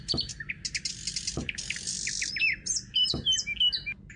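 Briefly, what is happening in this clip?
Birds chirping.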